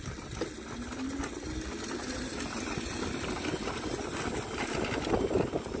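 Hoverboard hub motors driving a go-kart whirring as it runs along asphalt. A whine rises in pitch from about one to two and a half seconds in, over steady tyre and road rumble.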